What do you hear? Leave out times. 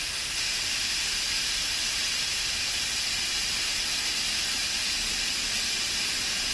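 Tall, thin waterfall falling down a cliff face and splashing: a steady high hiss of falling water and spray.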